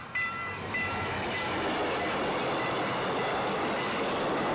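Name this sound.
train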